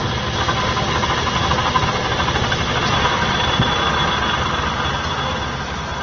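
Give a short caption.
Metal lathe running with its chuck spinning a steel workpiece.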